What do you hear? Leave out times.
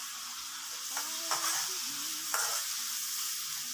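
Wet spice paste of onion, garlic and chilli sizzling in a wok while a metal spatula stirs it, with about four sharper scrapes of the spatula against the pan.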